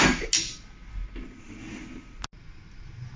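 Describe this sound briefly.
Cobot gripper at work on steel bearings: a string of separate sharp clicks and metallic clacks.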